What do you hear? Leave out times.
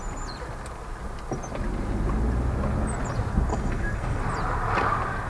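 Car moving in slow city traffic, heard through a dashcam microphone.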